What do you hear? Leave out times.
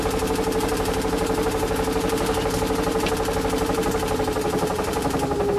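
Tiny Wash compact washing machine on its spin cycle: a steady motor hum with a fast, even vibrating pulse.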